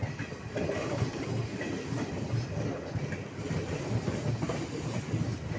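Indian Railways passenger coaches rolling past close by: a continuous rumble with the wheels clattering over the rail joints.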